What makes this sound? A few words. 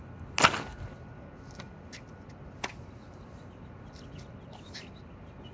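knock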